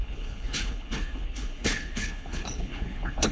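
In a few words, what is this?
metal clinks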